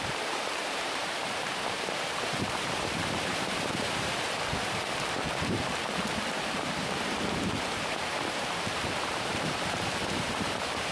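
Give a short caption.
Heavy rain pouring steadily onto the leaves of a weeping willow: an even, unbroken hiss.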